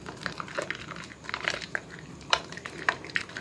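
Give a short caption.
Wet squelching and crackling of thick soap lather as bare hands rub and squeeze a bar of red Sehat soap over a basin of soapy water. Many short, irregular squishes and pops follow one another throughout.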